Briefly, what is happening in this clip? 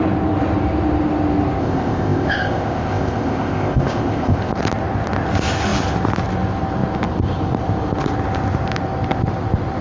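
MTR M-Train running through a tunnel, heard from inside the car: a steady running rumble with a steady motor tone.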